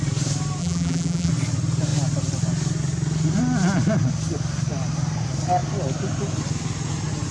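A steady low drone from a small engine runs underneath, with brief snatches of voices, the clearest about three to four seconds in.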